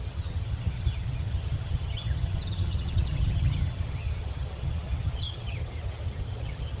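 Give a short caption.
Songbirds chirping on and off.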